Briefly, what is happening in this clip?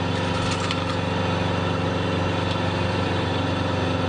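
An engine running steadily with a low, even hum.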